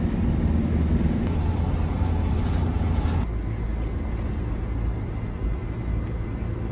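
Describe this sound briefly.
Steady road and engine rumble inside a moving camper van's cabin.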